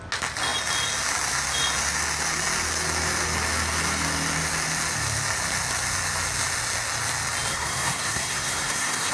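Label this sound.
welding arc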